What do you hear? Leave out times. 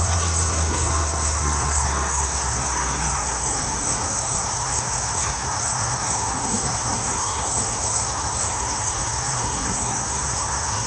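Steady high-pitched chorus of insects, crickets or similar.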